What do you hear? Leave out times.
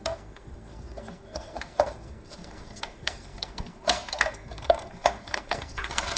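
Hard plastic parts of a car instrument cluster being handled and fitted together.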